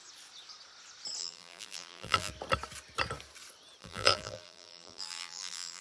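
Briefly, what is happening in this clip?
Birds chirping and insects trilling in the open countryside, with knocks and small clicks from hands and utensils as an avocado is cut and scooped into a glass bowl.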